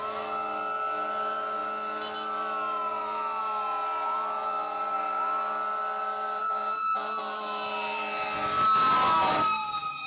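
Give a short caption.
Fire engine siren wailing up and down in repeated sweeps as the truck approaches.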